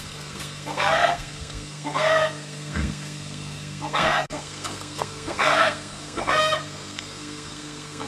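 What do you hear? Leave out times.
Chicken clucking.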